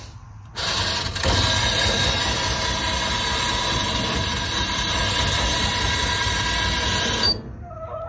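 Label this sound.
door motor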